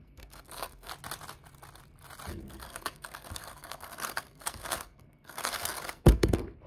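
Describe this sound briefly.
A 3x3 speedcube being turned fast by hand.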